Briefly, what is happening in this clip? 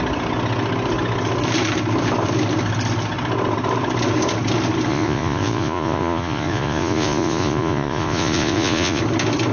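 Homemade chicken plucker running steadily, its motor humming while the spinning roller beats against a chicken held to it, with irregular slapping as the feathers are stripped.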